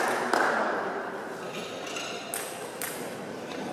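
A few separate light clicks of a plastic table tennis ball bouncing, spread out over several seconds and echoing in a large hall.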